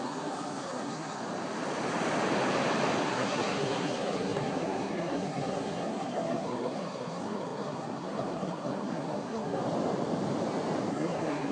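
Black Sea surf breaking and washing in over a sandy beach, a steady rush that swells about two seconds in and again near the end.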